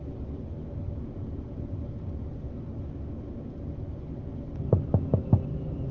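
A steady low hum, with four quick thumps in a row about five seconds in.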